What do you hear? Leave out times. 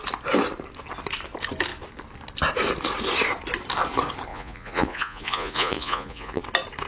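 Close-miked eating sounds: a man slurping, sucking and chewing spicy braised fish and rice, with chopsticks clicking against a glass bowl. Short, irregular clicks and wet mouth noises keep coming throughout.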